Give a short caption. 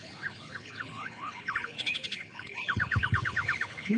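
White-rumped shamas (Borneo murai batu) singing from their cages: a string of varied whistled and chirped phrases.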